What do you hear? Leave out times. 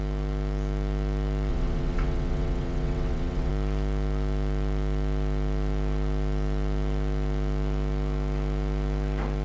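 Steady electrical mains hum with a stack of buzzy overtones, picked up in the microphone's audio chain while no one speaks.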